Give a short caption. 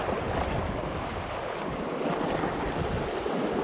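Sea waves washing and splashing against shoreline rocks in repeated surges, with wind buffeting the microphone.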